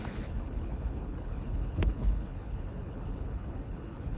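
A vehicle driving along a beach, heard from inside the cab: a steady low rumble of engine and tyres on sand, with one short knock about two seconds in.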